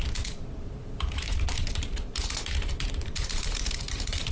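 Typing on a computer keyboard: quick runs of keystrokes broken by short pauses.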